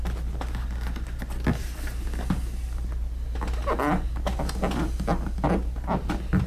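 Hands pressing and rubbing a glued vinyl D-ring patch onto an inflatable paddle board: many light, irregular taps and rubs, busiest about four seconds in, over a steady low hum.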